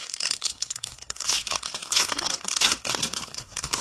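Foil wrapper of a Pokémon TCG Burning Shadows booster pack being torn open and crinkled by hand: a dense run of quick, sharp crackles.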